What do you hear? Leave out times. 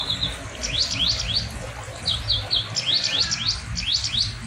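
Small songbirds singing: quick runs of high chirping notes, one after another with short gaps.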